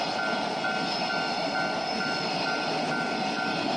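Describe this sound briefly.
A JR Freight container train hauled by an electric locomotive passing.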